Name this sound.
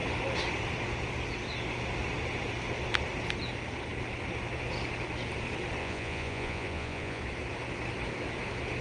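ambient noise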